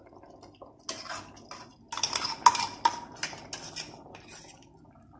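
Metal clinks and scrapes from a stainless-steel mixer-grinder jar being handled and tipped over a clay pot while ground masala paste is scraped out of it. The strokes come in an uneven run, with one brief ringing clink about two and a half seconds in.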